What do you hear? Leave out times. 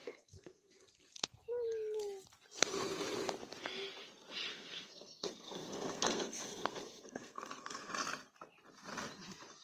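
Handling noise from a bundle of long black plastic pipes being tied with rope and lifted: irregular scraping, rustling and knocks.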